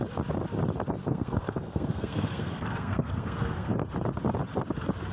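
Wind buffeting the microphone: a loud, gusty rumble that swells and drops irregularly.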